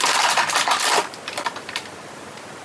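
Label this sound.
blanket rustling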